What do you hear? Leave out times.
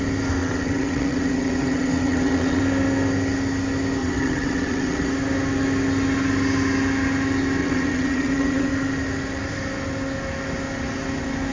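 Cosmec Conquest 515 CNC router running.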